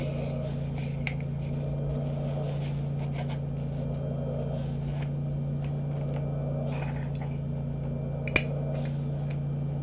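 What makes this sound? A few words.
ventilator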